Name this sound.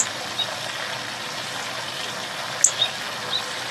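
cardinal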